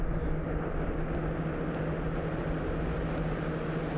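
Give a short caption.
A steady mechanical hum holding one pitch.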